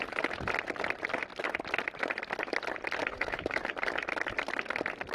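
A group of people clapping steadily.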